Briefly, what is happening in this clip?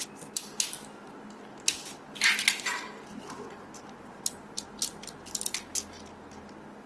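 Light clicks and taps of small plastic parts and tiny metal screws being handled and screwed into a Tamiya Mini 4WD plastic chassis with a small screwdriver on a wooden tabletop. A few louder clacks stand out among the scattered ticks.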